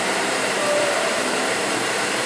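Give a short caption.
A propane hand torch burning with a steady hiss, its flame heating the neck of a brass rifle case for annealing.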